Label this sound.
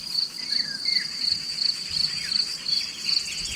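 insect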